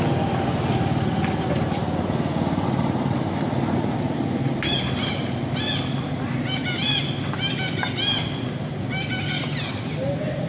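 Baby macaque screaming in distress as a bigger monkey handles it: a rapid run of short, shrill, arching cries that starts about halfway through and goes on to the end. Before the cries there is only a steady background hiss.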